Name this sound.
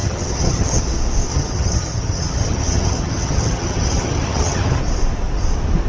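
insects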